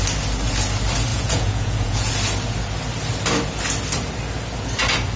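Bubble wrap rustling and crinkling in irregular bursts as it is handled and pulled, over a low steady hum.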